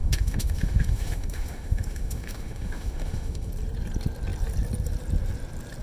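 Fuel pouring from a spout-nozzled gas can into a Stihl chainsaw's tank, a soft trickle with a few light clicks.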